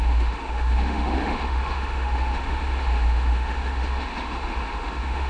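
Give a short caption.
Dirt bike engine being ridden, revving up in repeated rising runs and easing off between them, over a steady low rumble.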